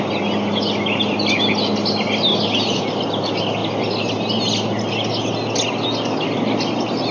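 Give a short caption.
Many small birds chirping and twittering continuously over a steady background rush, with a faint low hum underneath.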